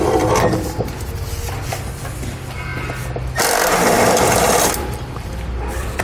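Ratchet turning a 13 mm socket, backing out the bolt that holds the exhaust hanger to the frame rail. The tool noise is loudest in a burst of about a second and a half, a little past halfway through.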